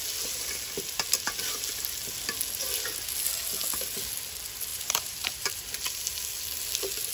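Bitter gourd and onion frying in oil in a metal pot, a steady sizzle, while a metal slotted ladle stirs and scrapes, clicking against the pot again and again.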